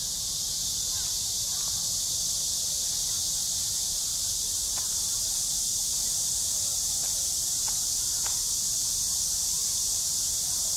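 Steady high-pitched chorus of insects chirring without a break, over a low rumble, with faint distant voices.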